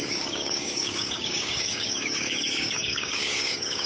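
Early-morning farm field chorus: a steady, high insect drone with many birds chirping over it.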